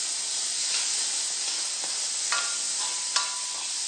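Diced celery, carrot and leek with tomato paste sizzling steadily as they roast in a hot pan, stirred with a utensil. Twice in the second half, the utensil knocks against the pan with a short ring.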